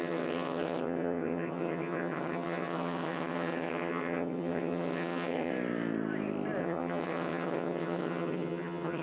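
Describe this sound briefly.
Several grasstrack solo racing motorcycles at full race, their engines rising and falling in pitch over and over as the riders shut off into the bends and power out of them.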